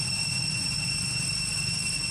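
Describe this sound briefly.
Steady, unbroken high-pitched drone of calling insects in the trees, with a low rumble underneath.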